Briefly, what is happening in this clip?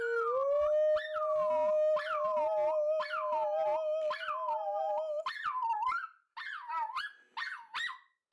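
Small white fluffy dog howling along to a woman's long held sung note.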